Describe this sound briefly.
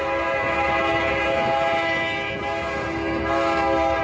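Diesel locomotive multi-tone air horn sounding several blasts as a freight train approaches, the last one long, loudest and dropping in pitch as the lead BNSF SD70MAC locomotives pass.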